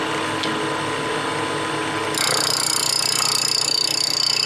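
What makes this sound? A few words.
wood lathe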